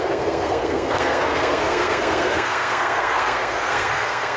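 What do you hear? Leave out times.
Narrow-gauge train running past.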